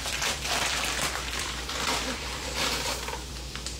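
Irregular rustling with light clicks as a bag of frozen diced bell peppers is handled and the frozen pieces are worked apart.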